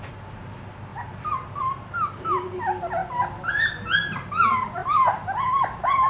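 Puppy whimpering in a quick run of short, high cries that bend up and down. The cries start about a second in and come thick and fast through the second half.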